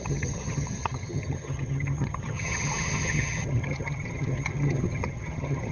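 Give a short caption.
Scuba breathing heard underwater through a camera housing.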